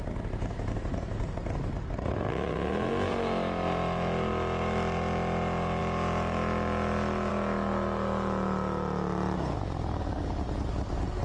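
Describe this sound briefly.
Harley-Davidson Milwaukee-Eight V-twin engine revving hard while the rear tyre spins in a burnout.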